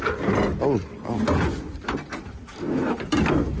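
A few sharp knocks and clunks from parts and panels being handled inside an old pickup truck's cab, with indistinct talk in between.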